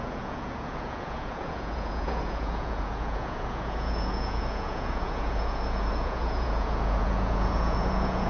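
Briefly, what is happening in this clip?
Street traffic ambience.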